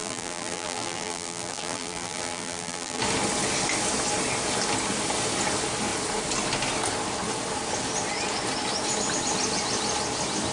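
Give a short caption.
A luchi deep-frying in hot oil in a steel wok, the oil sizzling steadily around the dough as it puffs, with a few light clicks of a perforated steel spatula against the pan.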